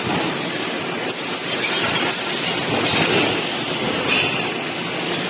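Automatic plywood veneer composer (jointing machine) running, its conveyor and feed feeding veneer sheets, a steady, dense mechanical noise with no breaks.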